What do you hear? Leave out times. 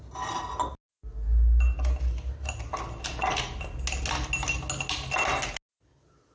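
Ceramic bathroom containers and a soap dish clinking and knocking against a glass corner shelf as they are handled, in a dense run of sharp clinks with a brief ring.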